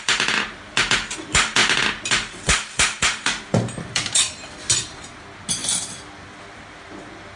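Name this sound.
hammer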